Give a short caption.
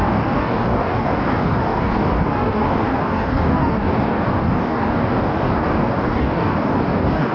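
Steady road noise of a car driving: an even rush of tyre and traffic noise with no change in level.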